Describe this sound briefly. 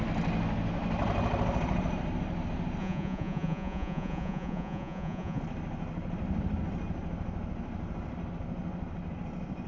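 Vintage tractor engines running with an even, rapid chugging as the tractors drive past.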